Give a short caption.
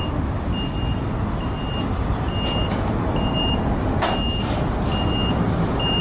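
Heavy truck hauling a low-loader trailer manoeuvring in reverse.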